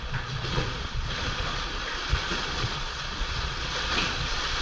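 Sea water washing and sloshing against rock inside a sea cave, with a low rumble of wind on the microphone. A single sharp knock about two seconds in.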